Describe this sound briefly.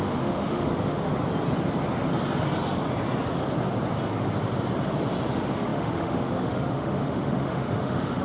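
Boeing 737 jet engines on landing approach: a steady rushing roar that eases off slightly as the aircraft touches down and rolls along the runway.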